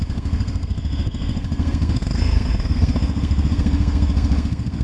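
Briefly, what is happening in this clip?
Yamaha FZ-X's 149 cc single-cylinder, air-cooled engine idling steadily, heard close at the exhaust muffler just after being started.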